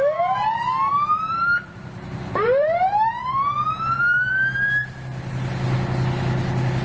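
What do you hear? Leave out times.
Emergency vehicle siren sounding over a steady engine hum. First come short rising whoops.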